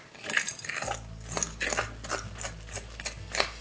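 A utensil scraping and knocking against a glass mixing bowl while a sticky flour, egg and milk dough is stirred by hand, in a run of short, irregular scrapes.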